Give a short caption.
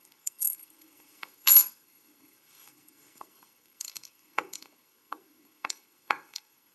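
Small lock pins clicking as they drop out of a Russwin lock cylinder plug into a plastic pinning tray.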